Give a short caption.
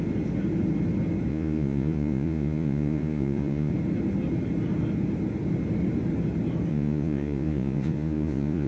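Steady cabin noise of a Boeing 767 airliner in flight: the even drone of its jet engines and rushing air, heard from inside the passenger cabin.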